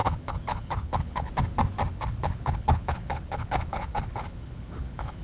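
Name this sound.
paintbrush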